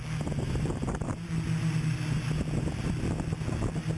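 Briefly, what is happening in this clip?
Hexacopter's six brushless motors and propellers running with a steady, loud hum, with wind buffeting the microphone.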